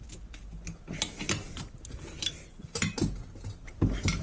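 Irregular metallic clicks, knocks and scrapes of a steel suspension control arm and hand tools being handled and worked on, about a dozen sharp clinks with the loudest near the end.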